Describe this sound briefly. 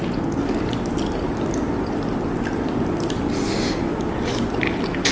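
Close-up wet eating sounds: sauce-coated boiled shrimp being sucked, bitten and chewed by hand.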